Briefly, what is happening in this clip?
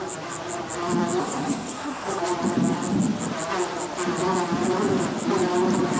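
A high, fast-pulsing insect trill runs steadily throughout. Over it are other pitched sounds of unclear source.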